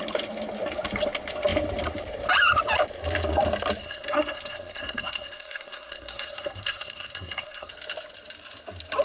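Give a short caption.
Underwater sound as heard through a diver's camera.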